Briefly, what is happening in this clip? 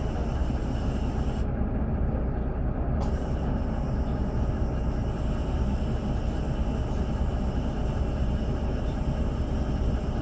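Mercedes-Benz OM926LA six-cylinder diesel engine of a Conecto LF city bus idling while the bus stands still, heard from inside the passenger cabin as a steady low rumble.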